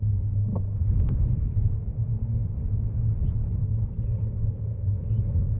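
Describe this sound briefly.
Steady low rumble of wind buffeting the microphone and tyres running on the road while cycling.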